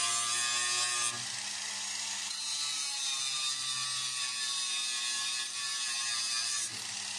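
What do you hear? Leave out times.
Small electric angle grinder running at speed against the aluminium bow stem, taking the burrs off freshly drilled rivet holes before riveting.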